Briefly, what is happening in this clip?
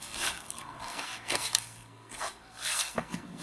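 A hand squeezing and mixing a thick fish-fry batter of rice flour, corn flour, maida, ground spices and a little water in a large aluminium tray, in irregular strokes.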